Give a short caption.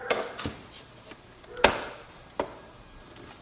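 Irregular handling knocks and taps as a plastic taillight housing and its wiring are handled at the taillight opening in an RV's rear wall, about six in all.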